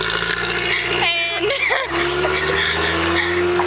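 Two women laughing, with short bursts of laughter about a second in, over the steady hum of a vehicle engine running close by on the street.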